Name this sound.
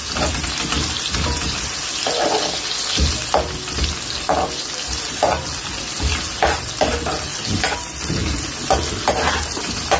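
frying onions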